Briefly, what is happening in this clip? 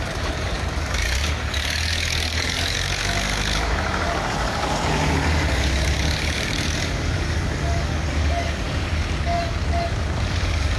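Vintage farm tractors, among them a John Deere, a Fordson and Massey Fergusons, driving slowly past one after another with their engines running.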